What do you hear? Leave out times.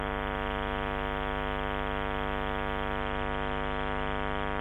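A steady, faint electrical-sounding hum made of several fixed tones.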